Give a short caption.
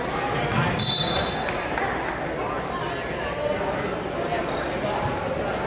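A basketball being dribbled on a hardwood gym floor, with short sneaker squeaks and a murmur of voices echoing in a large hall.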